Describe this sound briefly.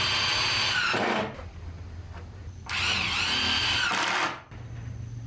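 Cordless drill driving screws into wooden boards.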